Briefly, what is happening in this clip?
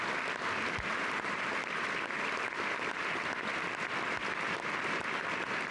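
Large concert-hall audience applauding steadily.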